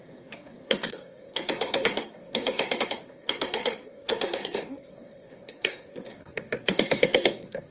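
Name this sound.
table saw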